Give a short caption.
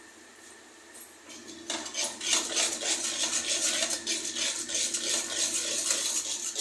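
Metal spoon stirring and scraping a wet spice paste around a kadhai.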